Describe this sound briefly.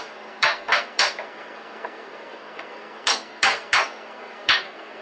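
Hammer blows on a wooden bed frame, knocking a tool into its joints to free the boards.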